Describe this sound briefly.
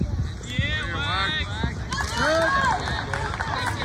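Distant shouts and calls of players and spectators across an outdoor lacrosse field.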